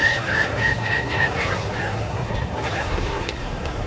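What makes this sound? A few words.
ocean waves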